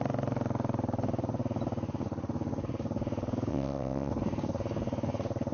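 Motorcycle engine running steadily while the bike is ridden, with an even, rapid firing pulse.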